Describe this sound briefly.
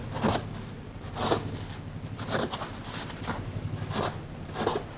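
Notched trowel scraping and combing thinset mortar into the drain cutout of a foam shower pan.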